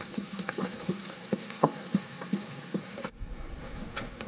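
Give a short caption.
7-Up soda pouring out of a 2-litre plastic bottle into an empty pot: a quick run of glugs from the bottle over the hiss of the carbonation fizzing.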